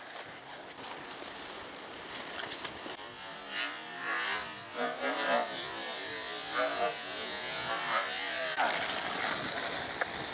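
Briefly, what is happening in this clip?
Skateboard on concrete: wheels rolling and the deck and trucks knocking and clattering down as flatground hospital-flip attempts are popped and landed.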